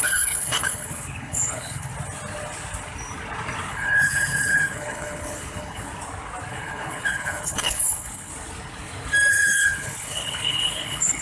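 Road traffic with vehicle brakes squealing several times in high-pitched tones, loudest about half a second in, around seven and a half seconds in and near the end, with a few sharp clicks among them.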